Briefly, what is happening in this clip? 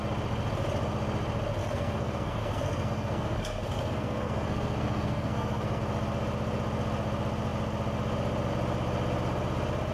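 A garden tractor's 20 horsepower V-twin engine running steadily on a test run after its carburetor jets were sprayed clean and dirt was cleared from the intake.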